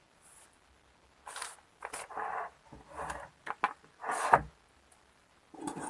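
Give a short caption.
A stiff paper sewing pattern rustling as it is unfolded and pressed flat onto fabric, with hands sliding over the cloth.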